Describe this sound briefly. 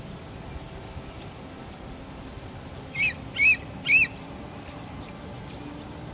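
Juvenile bald eagle calling.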